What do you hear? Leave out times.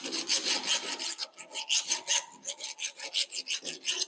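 Hand file rasping back and forth over the freshly hacksawed end of a 3/4-inch low carbon steel pipe, deburring the cut inside and out.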